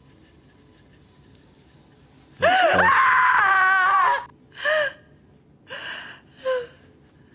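A woman lets out a long anguished scream about two and a half seconds in, lasting nearly two seconds, then four short sobbing cries, in grief at finding she has lost her baby.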